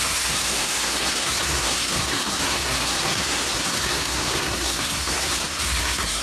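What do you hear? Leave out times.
Fireworks castle burning: spinning pyrotechnic wheels and fountains spraying sparks with a loud, steady hiss and fine crackling throughout.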